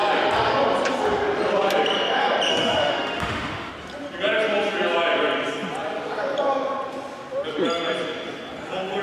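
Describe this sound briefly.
Players' and referee's voices calling out in a large gym, with a basketball bouncing on the hardwood court.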